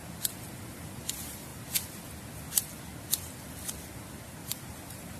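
A pair of hand shears snipping through overgrown bankside vegetation. Each cut is a sharp snip, about one every half second to a second.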